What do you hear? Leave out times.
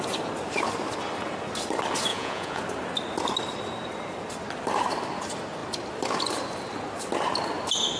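Tennis rally on a hard court.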